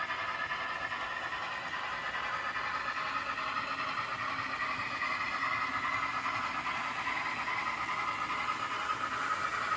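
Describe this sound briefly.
N scale model trains running on the layout: a steady whir of small locomotive motors and wheels on the track, with several whining tones that slowly rise and fall.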